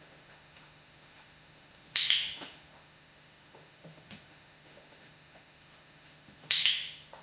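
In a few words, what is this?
clicker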